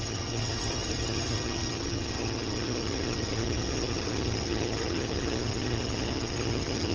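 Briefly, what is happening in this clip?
Kubota B2601 compact tractor's three-cylinder diesel engine running steadily under load.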